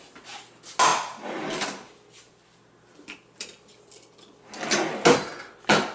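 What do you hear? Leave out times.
Wooden kitchen drawer sliding, with knives and utensils rattling and clinking inside as a knife is picked out: a few scrapes and some sharp clicks.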